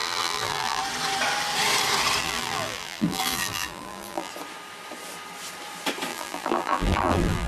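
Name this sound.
drill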